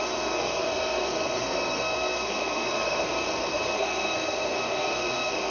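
1000 W handheld magnetic induction heater running while its coil heats a rusted bolt: a steady fan-like noise with thin, steady high tones over it.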